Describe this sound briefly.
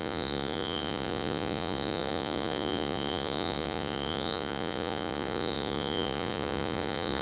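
Electric rail transfer cart running on its track: a steady drive hum, with a high warning siren sweeping down and up in pitch over and over.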